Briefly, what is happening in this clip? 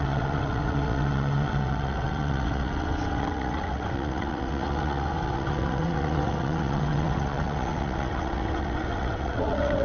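Steady engine and road noise from a vehicle driving along a street, recorded by a GoPro mounted on it.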